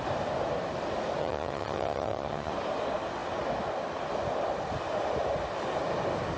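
Passenger coaches of a steam-hauled train rolling past below, a steady noise of wheels on the rails that grows a little louder near the end.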